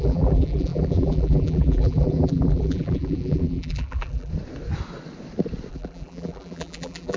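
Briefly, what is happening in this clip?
Wind rushing over the camera microphone and a 2013 Kona mountain bike's tyres rolling over a sandy dirt track.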